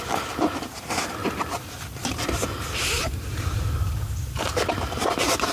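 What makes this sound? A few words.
hand saw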